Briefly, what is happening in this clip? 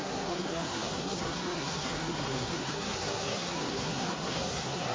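Steady hum and noise of running machinery in a factory hall, with a constant mid-pitched drone and no distinct strikes or drilling.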